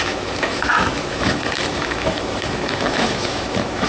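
Paper being folded and creased by hand: faint rustling and crinkling in short crackles, with one louder crackle about a second in.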